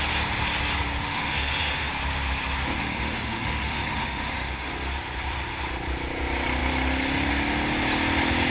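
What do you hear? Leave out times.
Honda XR650 single-cylinder four-stroke motorcycle engine under way, its pitch climbing repeatedly as it accelerates and dropping back with each gear change or roll-off. Heavy wind rush over the microphone underlies it throughout.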